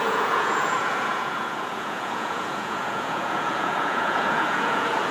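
Cars passing on a street, mostly tyre noise with some engine sound. One car goes by at the start and fades, and the sound swells again toward the end as another car approaches.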